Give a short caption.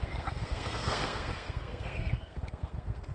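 Outdoor ambience beside a seafront road: traffic going by with a steady low rumble, and scattered faint sounds that may be people's voices or bird calls in the distance.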